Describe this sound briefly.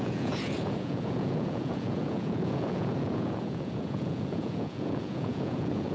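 Wind buffeting the microphone.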